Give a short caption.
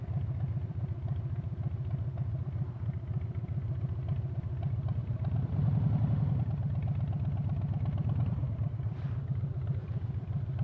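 Harley-Davidson V-twin engine idling with a fast, uneven low pulse while stopped in traffic.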